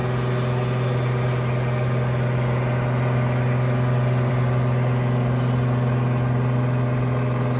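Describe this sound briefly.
International 856 tractor engine running hard and steady under heavy load as it pulls a weight-transfer sled, its pitch holding even.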